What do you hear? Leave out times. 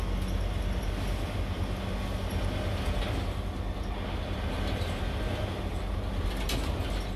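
Scania DC9 five-cylinder diesel of a city bus pulling hard after a kickdown through its ZF six-speed automatic.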